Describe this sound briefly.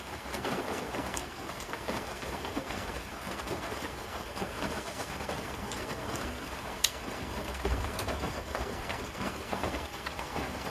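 Close-miked eating sounds: fingers squishing and mixing rice with fish curry and egg on a plate, and chewing, heard as a steady wet crackling.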